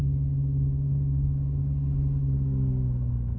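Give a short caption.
Car engine pulling away after a turn, heard from inside the car.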